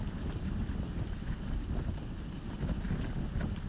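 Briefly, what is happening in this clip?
Wind buffeting the microphone of a moving bicycle, a loud, steady rumble.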